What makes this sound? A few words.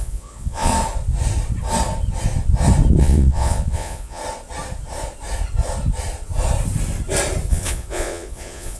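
breathing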